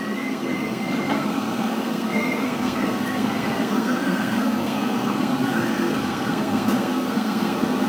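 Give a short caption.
Steady, loud machinery hum and rush of commercial kitchen equipment running, heaviest in a low band.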